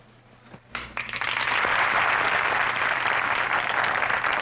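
Studio audience applauding, starting about a second in after a short hush and keeping up steadily.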